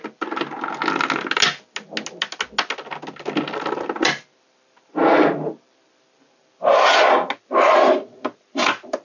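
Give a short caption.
Magnetic balls clicking sharply as they snap together, mixed with short rattling, scraping runs as strings of balls are rolled and pushed into place.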